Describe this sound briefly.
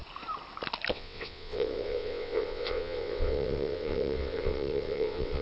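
Muffled underwater sound picked up by a camera submerged in a swimming pool: water movement and bubbling.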